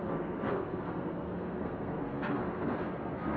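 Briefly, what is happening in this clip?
Keio electric commuter train running at low speed, heard from inside the front car: a steady rumble of wheels on rail with a few irregularly spaced clacks as the wheels pass over rail joints and switches.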